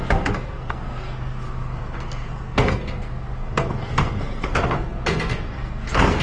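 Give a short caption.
Vehicle engine idling with a steady low hum, under a series of about ten irregular knocks and clanks from junk being handled.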